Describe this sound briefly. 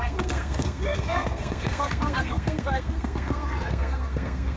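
Indistinct voices of people talking in the background, with a few scattered dull thuds and a steady low rumble underneath.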